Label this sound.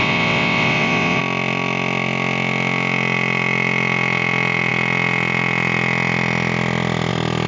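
air hammer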